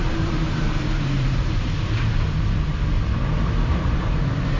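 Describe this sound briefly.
Ford Ka race car's engine heard from inside the stripped cabin, revving up and down through the gears at racing speed, over steady tyre and road noise on wet tarmac.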